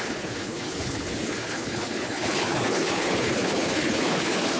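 Sea surf breaking and washing up a beach, with wind buffeting the microphone; the wash grows louder about halfway through.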